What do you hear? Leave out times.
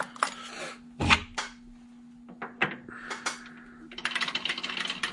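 Lathe tool holder being changed on a quick-change tool post: a series of sharp metal clicks and knocks.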